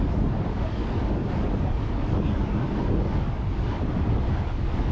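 Steady wind buffeting the microphone aboard a moving tour boat, with the boat's rumble and choppy water rushing past underneath.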